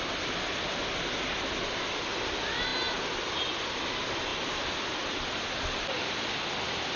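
Waterfall: a steady, unbroken rush of water falling from a height.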